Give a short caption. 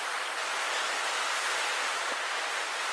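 Steady rush of wind and sea waves on open water, with wind on the microphone.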